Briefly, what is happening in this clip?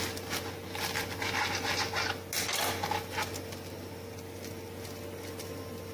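A knife cutting through crisp grilled sandwiches on a chopping board.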